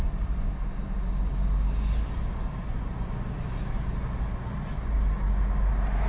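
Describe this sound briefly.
Steady low rumble of a car's engine and tyres heard from inside the moving car, with a few brief swishes of passing traffic.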